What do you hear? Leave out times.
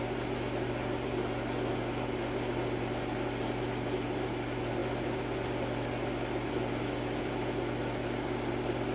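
Steady low machine hum, like a motor or appliance running, holding the same level with no change.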